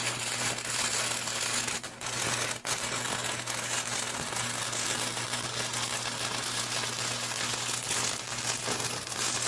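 Electric sparks crackling continuously with many sharp snaps, over a steady low electrical hum, with brief breaks about two and three seconds in.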